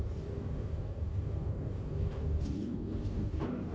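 Steady low rumble of lecture-hall room noise, with a faint voice in the second half.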